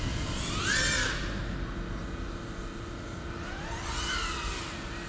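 Small FPV drone's motors and propellers whining, the whine rising and falling in pitch twice, about half a second in and again near four seconds in, over a steady low rumble.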